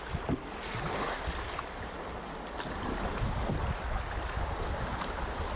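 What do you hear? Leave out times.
River water rushing and splashing along a canoe's hull as it runs through riffles, with scattered slaps of water, and wind buffeting the microphone in a steady low rumble.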